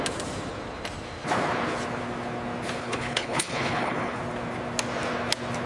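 Sharp metallic clicks and knocks of fittings being handled, about a dozen scattered through, over a steady machine hum that sets in about one and a half seconds in after a rushing onset.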